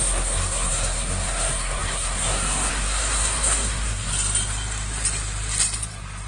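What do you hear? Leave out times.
Sonalika tractor's diesel engine running steadily while its rotavator churns the soil, a low engine drone under a dense grinding rush.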